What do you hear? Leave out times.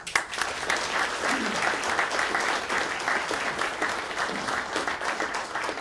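Audience applauding.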